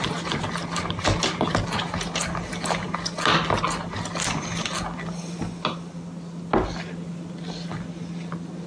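Borax-activated slime being squished and stretched by hand, a string of small sticky clicks and pops, with a sharper knock about three and a half seconds in and another about six and a half seconds in. A steady low hum runs underneath.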